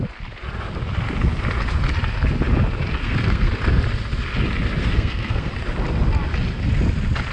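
Wind buffeting an action camera's microphone over the rumble and rattle of mountain bike tyres rolling down a gravel trail. It grows louder about half a second in as the bike picks up speed, then holds steady.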